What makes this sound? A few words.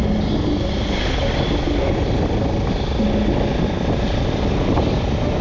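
car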